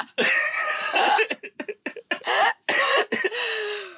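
People laughing and coughing in irregular breathy bursts, ending in one long drawn-out vocal sound near the end.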